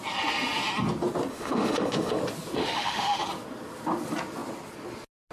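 Goat bleating twice, two hoarse calls about two seconds apart, with a clatter of sharp knocks on wood between them.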